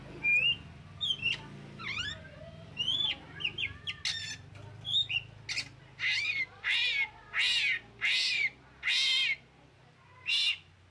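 Caged drongo calling: a string of short chirps and whistles, then loud, raspy calls repeated about once every 0.7 s, with a short pause before the last three. These are challenge calls aimed at a caged magpie robin that does not answer.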